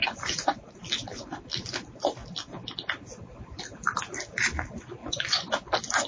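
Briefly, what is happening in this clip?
Close-miked eating of soft, creamy durian flesh: fingers pulling the pulp apart, and biting and wet chewing.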